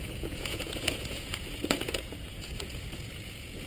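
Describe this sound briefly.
Mountain bike rolling fast over a dirt forest trail, heard from a camera riding along.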